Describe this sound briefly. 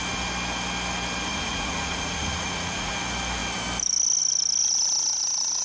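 A few light clicks of hands at the tool post.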